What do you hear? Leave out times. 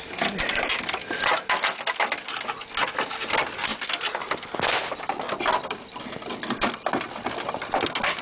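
Hands working inside a desktop computer to fit an RDRAM memory module: irregular clicks, taps and knocks of plastic and metal parts, in clusters.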